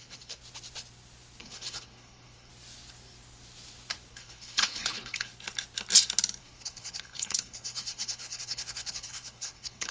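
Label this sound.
scratching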